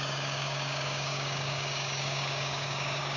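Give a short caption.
Pulling tractor's diesel engine running flat out, dragging a weight-transfer sled down the track.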